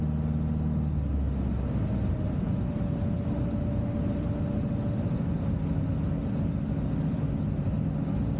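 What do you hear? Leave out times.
Light aircraft piston engine and propeller running steadily in flight. By its sound it is not a Rotax, more than likely a Lycoming.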